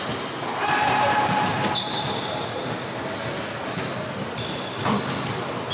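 Court shoes squeaking on a hardwood racquetball court floor, with a sharp knock of the ball about four and a half seconds in.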